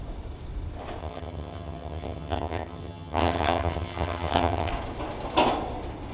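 Hand-operated railway level-crossing gates being swung shut across the road, rattling and clanking, with three louder clanks about a second apart in the second half, the last the loudest.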